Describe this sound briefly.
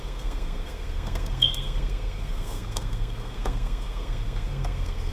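Typing on a computer keyboard: irregular, scattered keystrokes over a low steady hum.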